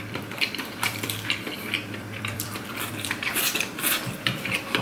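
A person chewing a bite of crispy, sugar-coated Korean cheese corn dog: faint, scattered crunching crackles.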